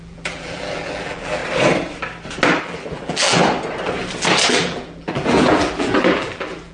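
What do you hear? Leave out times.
Packaging and a hard plastic tool case being handled on a workbench: scraping and rustling, with several sharp knocks.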